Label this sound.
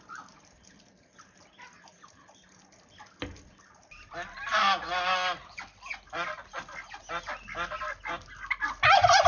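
poultry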